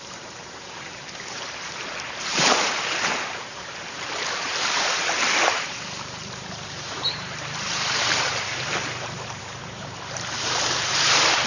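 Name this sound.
waves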